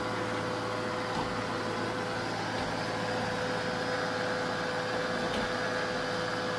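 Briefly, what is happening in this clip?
Neato Botvac D7 Connected robot vacuum running on a hard floor: a steady motor and brush hum with a constant whine, broken by a few faint clicks.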